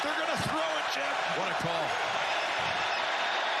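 Football field audio from a stadium broadcast: a steady wash of crowd noise with players' shouts at the line of scrimmage before the snap, and a few sharp claps or thuds in the first two seconds.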